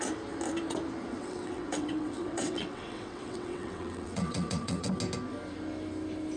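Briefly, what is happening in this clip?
Light clicks and taps of a measuring spoon and plastic squeeze bottle against a stainless steel mixing bowl as mustard is measured in.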